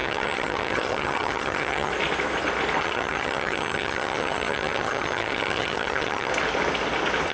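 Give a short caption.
Radish stew boiling steadily in a stainless-steel pot on an induction cooktop.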